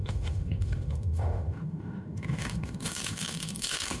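A 2021-22 Upper Deck Extended Series hockey card pack's wrapper crinkling and tearing open, a dense crackle starting about three seconds in after a few faint clicks of cards being handled.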